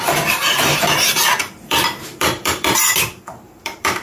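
Metal spoon beating a thick yogurt dip in a ceramic bowl, scraping and clinking against the bowl: steady stirring at first, then about two seconds in a run of quick, sharp strokes, dying down to a few light taps near the end.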